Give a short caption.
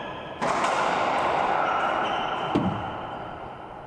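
Racquetball rally.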